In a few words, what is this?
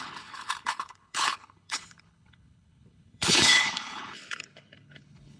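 rifle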